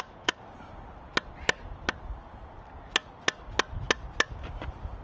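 Mallet tapping on a piece of plastic pipe used as a driver to seat a new pinion seal in a truck's rear axle differential housing. About a dozen sharp taps come in quick groups of two or three.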